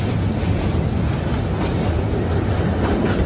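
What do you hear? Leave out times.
Passenger train running, heard from inside a carriage.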